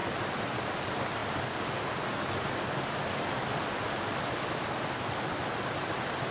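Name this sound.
waterfall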